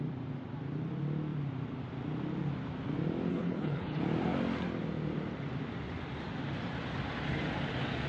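Heavy dump trucks' diesel engines running on a road as they pull away and pass close by, with engine pitch rising and falling a few times around the middle.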